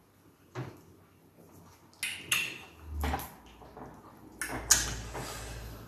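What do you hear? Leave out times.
Close-up eating sounds of people eating okra soup and starch with their hands: scattered wet smacks and slurps of sticky okra.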